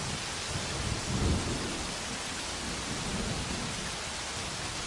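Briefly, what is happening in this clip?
Heavy monsoon rain falling in a steady downpour, with several rumbles of thunder.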